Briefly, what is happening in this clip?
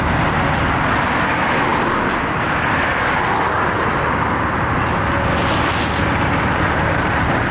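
Hyundai tracked excavator's diesel engine running steadily under load as its demolition grab pulls at the brickwork, with a few scattered knocks and clatters of falling rubble.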